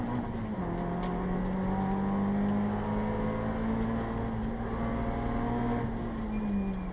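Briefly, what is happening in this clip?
Peugeot 309 GTI rally car's four-cylinder engine heard from inside the cabin, driven hard on a stage: the note climbs with the revs and falls sharply several times at lifts and gear changes. Brief high-pitched squeaks come a few times.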